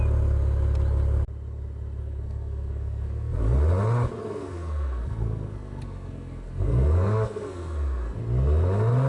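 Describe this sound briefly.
Maserati Ghibli V6 exhaust idling and being blipped: about seven quick revs, each a sharp rise and fall in pitch, in groups of three, three and one, with the steady idle in between. The sound changes abruptly a few times where takes are cut together.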